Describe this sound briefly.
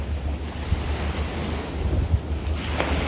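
Wind blowing on the microphone with a steady low rumble, over the wash of small waves breaking on a sandy beach.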